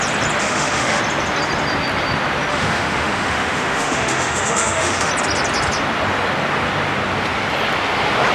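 Steady rushing noise of fast-running floodwater in the Ovens River, with a low hum underneath and birds chirping briefly at the start and again about four to six seconds in.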